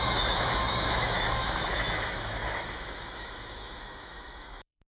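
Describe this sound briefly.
Passenger train passing close by on the railway.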